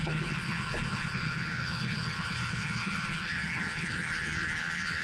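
Cheap electric dog grooming clipper buzzing steadily as it is run over a shaved scalp.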